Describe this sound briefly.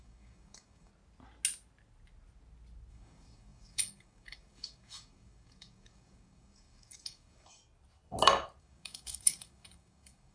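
Scattered light metal clinks and ticks of a spark plug being handled and pushed into a socket and spark-plug spanner by hand.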